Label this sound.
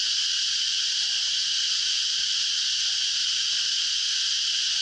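insects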